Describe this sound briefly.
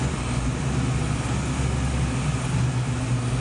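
Fox-body Ford Mustang's engine idling with a steady low note.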